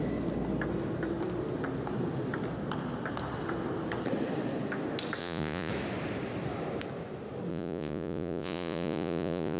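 Table tennis ball clicking off bats and the table in rallies, a run of short sharp ticks, over steady background noise.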